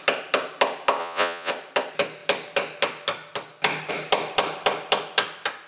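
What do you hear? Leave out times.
Hammer striking a steel scraper driven into a spot-welded sheet-metal seam.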